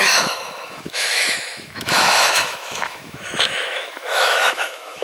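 A walker breathing heavily, about five loud breaths close to the microphone, the first the loudest, with faint footsteps on a dirt path in between.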